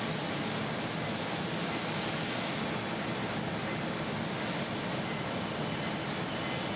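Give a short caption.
A parked Airbus A380 airliner with its onboard systems running: a steady high whine over a low rumble, unchanging.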